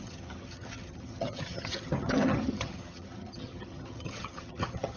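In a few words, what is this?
room tone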